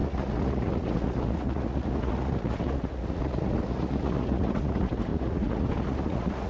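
Steady wind noise buffeting the microphone, with the wash of the open sea beneath it.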